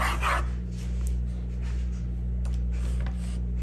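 Felt-tip pen scratching on paper on a clipboard, a short scratchy stroke as the answer is written and circled, then a few faint taps of handling, over a steady low hum.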